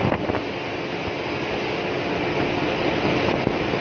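Steady, dense machinery noise of a bulk carrier's engine room, an even din of running machinery with no single event standing out.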